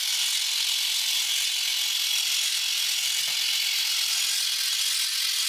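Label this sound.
toy gear motor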